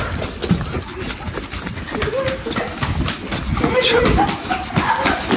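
Quick footsteps and a dog's paws on a concrete lane as a person and a leashed Labrador hurry along, many short hard steps in a fast rhythm. A person's voice comes in now and then.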